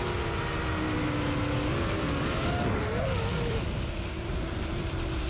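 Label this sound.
drone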